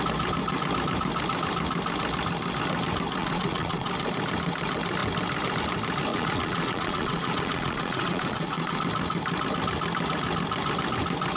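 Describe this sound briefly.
Sewing machine running steadily at speed, its needle stitching through a layered quilt with a fast, even rattle that does not let up.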